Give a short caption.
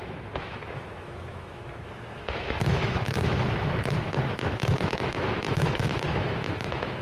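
Aerial fireworks display: a dense run of bangs and crackling bursts from shells going off overhead.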